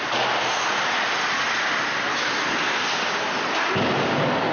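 Steady noise of an ice hockey game in progress: skate blades scraping across the ice, with a few faint knocks of sticks and puck.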